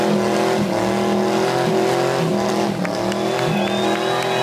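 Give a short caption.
1988 Ford Fox Body Mustang's 5.0 V8 held at high revs through a burnout.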